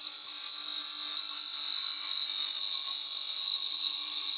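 Small electric bench grinder with a newly fitted abrasive disc cutting through steel wire rope: a loud, steady, high-pitched grinding hiss, with the motor's steady hum underneath.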